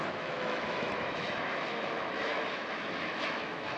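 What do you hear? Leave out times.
Emirates Boeing 777 airliner on landing approach passing low overhead.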